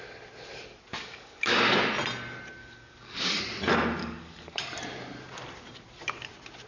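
Metal knocks and clatter of a steel ATV brake caliper and hand tools being handled, with a sharp knock about one and a half seconds in and a few lighter clicks after.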